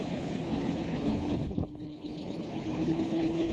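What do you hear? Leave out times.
Nankai 6300 series electric commuter train pulling out of the station and gathering speed.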